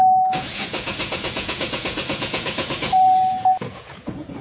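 Chevrolet Sonic's starter cranking the engine for about two and a half seconds without it catching, the engine turning over in quick even pulses; the tank is out of fuel, so there is no fuel pressure to start. A repeating dashboard warning chime sounds at the start and again briefly after the cranking stops.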